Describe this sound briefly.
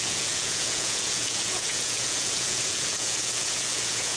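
Heavy rain pouring down in strong wind, a steady, even rush of noise.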